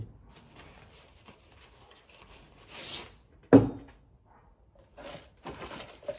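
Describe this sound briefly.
Unpacking a small cardboard box: cardboard being slit, flexed and opened, a foam or plastic wrapping rustling, and a few sharp knocks as parts are set down on the bench.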